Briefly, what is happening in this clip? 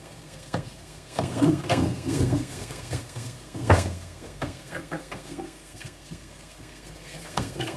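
Damp laundry being pulled out of a front-loading washing machine's stainless steel drum by hand. Cloth rustles and rubs against the drum, with irregular knocks and clunks in several short clusters.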